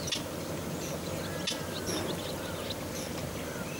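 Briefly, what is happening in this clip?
Wild birds chirping in a wetland.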